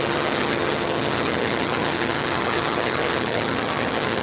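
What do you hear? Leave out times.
Electric motor and propeller of a Lanyu C182 foam RC plane in flight, heard from a dashcam mounted under its belly. A steady, loud drone with a rush of wind noise, its pitch shifting slightly a few times as the throttle changes.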